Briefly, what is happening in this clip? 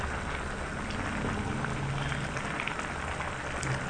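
A pot of basmati rice boiling in water, a steady bubbling.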